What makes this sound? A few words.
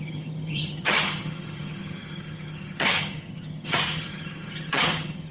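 air hose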